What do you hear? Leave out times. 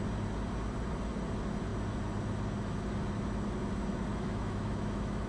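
Cirrus SR20 single-engine piston engine and propeller running steadily at approach power, a constant even drone with no change in pitch or level.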